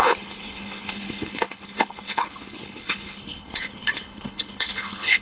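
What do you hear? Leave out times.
Sliced onion, garlic and curry leaves sizzling in hot oil in a small frying pan on a portable gas stove, with a steady hiss. A steel spoon scrapes and clicks against the pan now and then as it stirs.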